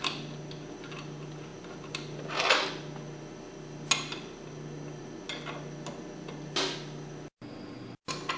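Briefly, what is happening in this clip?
Metal clinks, taps and a scrape as steel bolts, washers and a wrench are handled and threaded into a centrifugal pump's housing. The clicks are scattered.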